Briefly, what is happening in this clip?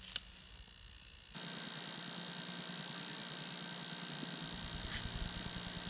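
A utility lighter being worked at a fire pit.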